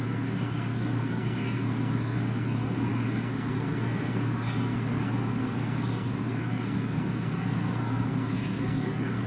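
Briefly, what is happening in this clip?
Small songbirds chirping and calling, many short chirps scattered throughout, played from a bird video on a computer's speakers, over a steady low hum.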